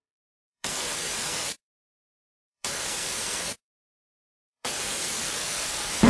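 Harsh TV static hiss in three bursts of about a second each, separated by silent gaps. About six seconds in it jumps to a much louder, distorted blast of static with a wavering, falling tone inside it.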